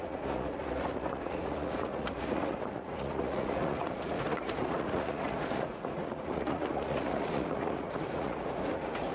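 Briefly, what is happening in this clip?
Off-road vehicle driving over a rough, rocky dirt mountain road: a steady rumble of tyres on rock and gravel.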